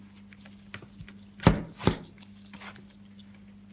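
Hands handling embroidery canvas in a hoop while working satin ribbon: soft rustles and light clicks, with two louder brief scrapes about a second and a half and two seconds in, over a faint steady hum.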